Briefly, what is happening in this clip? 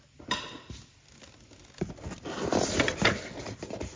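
Cardboard and paper packing rustling and crumpling as a box of knives is rummaged through.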